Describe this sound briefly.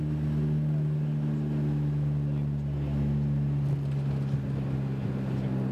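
Cabin sound of a Dash 8-Q100 heard right beside its turboprop engine and propeller on the landing: a loud, steady propeller drone with a strong low hum.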